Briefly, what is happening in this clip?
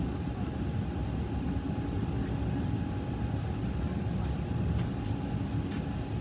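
Airliner cabin noise during the climb after takeoff: a steady low engine and airflow rumble with a faint steady whine.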